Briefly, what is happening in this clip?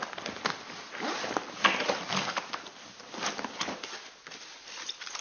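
Paperback map books and magazines being pulled out of a fabric gear bag and set on a board tabletop: paper and bag fabric rustling and sliding, with four sharp knocks as books land on the table.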